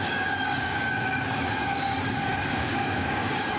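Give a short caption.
Double-stack intermodal well cars rolling past close by: a steady rumble and rattle of steel wheels on the rail, with a continuous high-pitched wheel squeal ringing over it.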